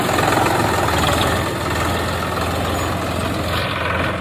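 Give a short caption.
Sonalika DI 45 RX tractor's diesel engine running under way as it drives over loose heaped soil, with a steady throbbing pulse.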